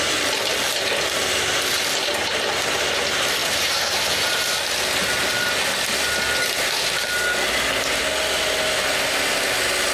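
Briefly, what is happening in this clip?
CAT 312C hydraulic excavator's diesel engine running under load, its pitch rising and falling as the arm works, while the bucket crushes and breaks up a wooden building with wood splintering and debris crashing.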